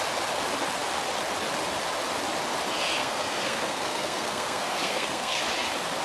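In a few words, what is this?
rain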